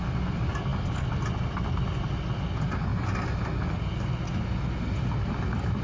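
Large diesel engine running steadily, a low even rumble, with a few light clicks on top.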